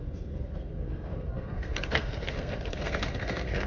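Brown paper takeout bag crinkling and rustling in short bursts as fries are taken out of it, over a steady low rumble of background room noise.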